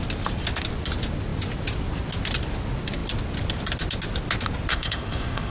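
Typing on a computer keyboard: a run of irregular key clicks as an email address is typed, coming fastest in the second half.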